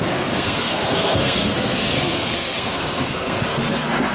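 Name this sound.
jet airliner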